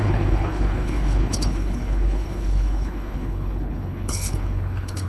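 Pressure cooker venting steam to release its pressure after the lamb has stewed: a rushing hiss over a low rumble that slowly dies down. A brief metallic clink about four seconds in.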